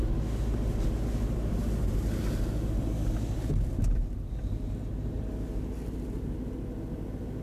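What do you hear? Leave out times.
Car driving on a winding road, heard from inside the cabin: steady low engine and tyre rumble, with a few brief knocks from bumps in the road.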